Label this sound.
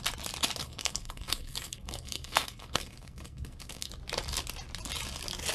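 foil wrapper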